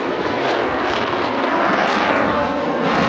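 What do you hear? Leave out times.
Aerobatic airplane flying overhead, its engine a loud, steady drone as it climbs.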